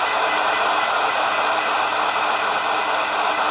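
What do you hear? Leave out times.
Super Jopix 2000 CB transceiver's speaker giving a steady rushing hiss of receiver static while a weak test signal is fed in near the limit of its sensitivity.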